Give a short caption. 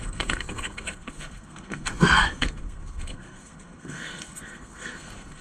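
Small metallic clicks and rattles as a hydraulic hose's steel fitting is threaded by hand onto a hydraulic pump port.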